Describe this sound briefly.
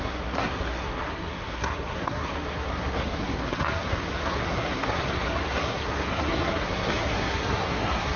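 A hiker's footsteps on a soft dirt forest trail: scattered light steps over a steady background hiss.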